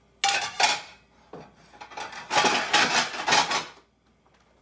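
Plates clattering against each other as one is pulled off a stack in a kitchen cupboard, in several bursts that stop about four seconds in.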